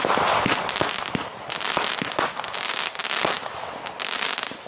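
Fireworks going off: sharp bangs mixed with dense crackling, coming in several waves and thinning out near the end.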